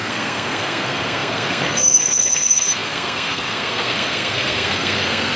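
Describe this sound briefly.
Street traffic noise, a steady rush of passing cars.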